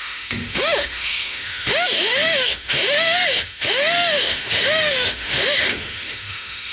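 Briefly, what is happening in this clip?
Angled pneumatic die grinder with a sanding disc, grinding rust scale off a rusty brake caliper bracket so the metal is back to clean, solid metal.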